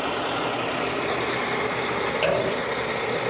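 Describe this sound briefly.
1992 Mack RD600 dump truck's EM6-300 six-cylinder diesel engine idling steadily as the raised dump body is lowered.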